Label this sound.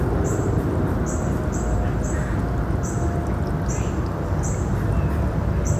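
animal chirp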